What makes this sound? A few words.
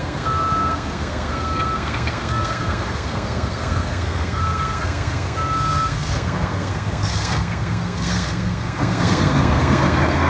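construction equipment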